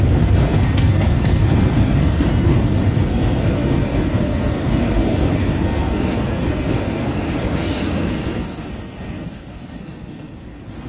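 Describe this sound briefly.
Double-stack intermodal container well cars rolling past at close range: a steady heavy rumble and rattle of steel wheels on the rails, with brief high-pitched wheel squeals now and then.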